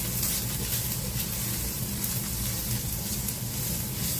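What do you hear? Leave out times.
Food frying in a pan, sizzling steadily, with the scrape of a spatula as it is stirred now and then. A steady low hum runs underneath.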